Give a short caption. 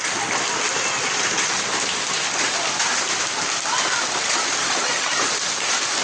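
Heavy rain mixed with hail: a steady, loud hiss of the downpour, with scattered sharp ticks of hailstones striking.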